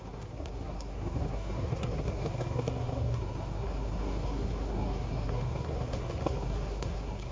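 Yamaha motor scooter's engine running steadily while riding at low speed, heard from the rider's seat, with scattered sharp clicks and rattles over the rough gravel lane.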